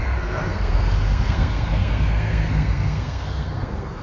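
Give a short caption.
Jet airliner passing overhead.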